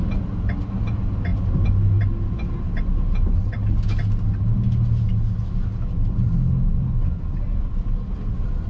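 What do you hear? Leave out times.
Steady low rumble of city street traffic.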